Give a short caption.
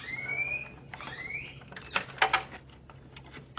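Scattered clicks and taps of hands working the plastic air hose and its fitting inside an opened Hypertherm Powermax 45 plasma cutter, over a steady low hum. Birds chirp several times in the background.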